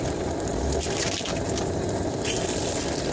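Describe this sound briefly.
Ham slices sizzling in a hot cast-iron skillet on a camp stove.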